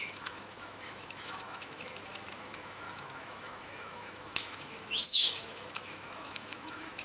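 Senegal parrot working at a hanging wooden foraging toy: scattered light clicks and taps of its beak on the wood and nuts, a brief chirp at the start, a sharp click, then one short loud squawk about four and a half seconds in.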